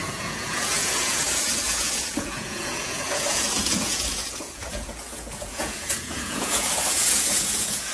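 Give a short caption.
Wide scraping knife scraping popcorn texture off a ceiling in repeated strokes: a hissing scrape that swells and fades with each pass.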